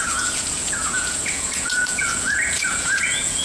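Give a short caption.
Birds chirping in short repeated calls over a steady high-pitched insect drone, with scattered light clicks.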